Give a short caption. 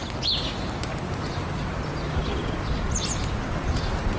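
Small songbird chirping outdoors.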